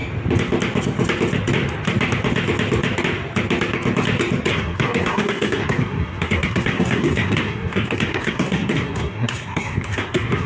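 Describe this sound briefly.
Metal spatulas chopping and scraping chocolate ice cream on the chilled steel pan of a tawa ice cream counter.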